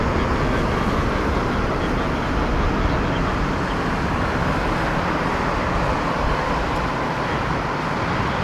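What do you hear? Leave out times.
Boeing 747-8's four GEnx-2B jet engines at climb thrust as the airliner climbs away after takeoff.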